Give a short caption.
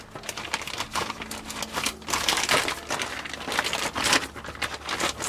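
Gallon-size plastic zip-top bag crinkling in irregular bursts as a hand grips and turns a spin-on oil filter through it, catching the draining oil.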